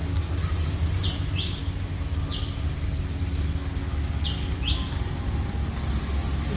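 A bird giving five short falling chirps, grouped two, one, two, over a steady low rumble and a faint steady high tone.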